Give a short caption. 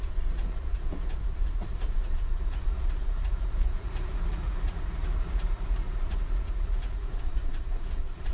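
Diesel engine of an 18-tonne lorry running steadily at low speed as it creeps through a yard, heard from inside the cab.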